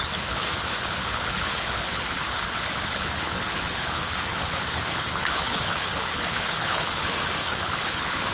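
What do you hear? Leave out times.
Steady, even splashing and rushing of water in an outdoor swimming pool.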